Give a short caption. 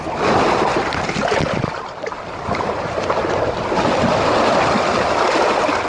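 Sea waves surging and splashing over rocks at a sea cave's mouth.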